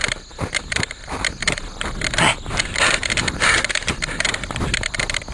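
Footsteps crunching on hard, crusted snow at a walking pace, about two crunches a second.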